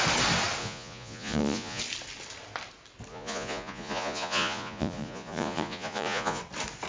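Cardboard boxes being handled: an inner box is slid out of an outer carton with a scraping rustle, then set down with a thump about one and a half seconds in. After that come scattered scratches and taps as a pocket knife cuts the box's packing tape.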